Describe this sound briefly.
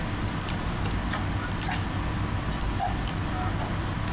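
Computer mouse clicking irregularly, with a few keyboard keystrokes, over a low steady hum.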